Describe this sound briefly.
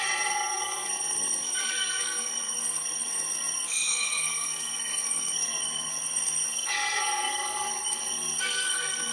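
Altar bells rung at the elevation of the host during the consecration of the Mass.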